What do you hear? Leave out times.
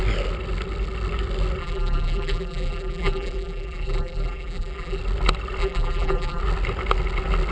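A bicycle rolling along a gravel path, recorded from a handlebar-mounted camera: a steady rumble of wind on the microphone and tyre noise, with scattered rattles and clicks from the bike.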